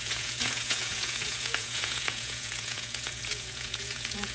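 Braised pork spare ribs sizzling in hot oil in a frying pan on high heat, with scattered crackles and pops, as the cooked meat is browned crisp. A steady low hum runs underneath.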